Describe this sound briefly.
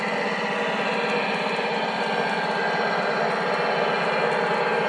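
Large-scale model diesel locomotive running around its track.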